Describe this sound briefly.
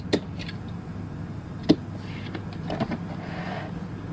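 Handling noises from small diecast model cars on a mat: two sharp clicks.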